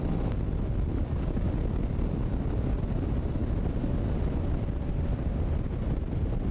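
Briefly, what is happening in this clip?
Wind rushing over the microphone, with a Honda NC750X's parallel-twin engine running steadily underneath at road speed.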